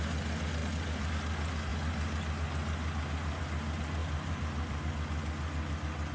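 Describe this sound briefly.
Kubota SR40 mini combine harvester running steadily as it harvests rice, a continuous engine drone.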